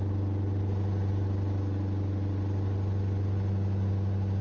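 Lexus IS F's 5.0-litre V8 idling steadily.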